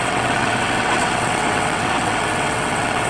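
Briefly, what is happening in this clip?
LS G3033H compact tractor's three-cylinder diesel engine running steadily at constant speed while it powers the LB1100 backhoe's hydraulics digging out a stump.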